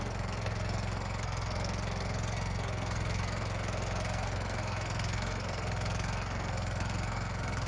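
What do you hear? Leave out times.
Craftsman lawn tractor engine running at a steady speed while the converted six-wheel tractor is driven slowly.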